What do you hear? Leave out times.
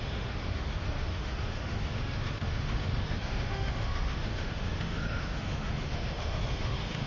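Slow traffic jam of motorbikes, cars and pickup trucks idling and creeping along, a steady low engine rumble.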